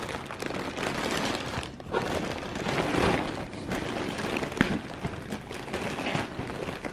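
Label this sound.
plastic wrap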